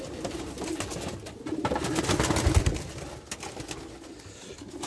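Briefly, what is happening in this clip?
Racing pigeons cooing in a wooden loft, a repeated low cooing.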